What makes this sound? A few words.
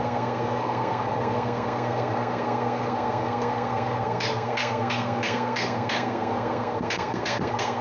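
wooden spoon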